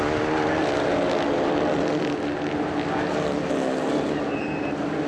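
Several Renault Clio Cup race cars' engines running together in a steady drone as the field passes the track.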